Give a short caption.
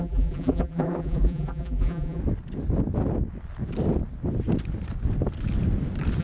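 Wind buffeting the microphone in gusts.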